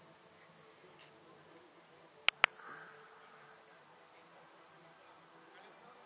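Insects buzzing faintly, with two sharp clicks in quick succession about two seconds in.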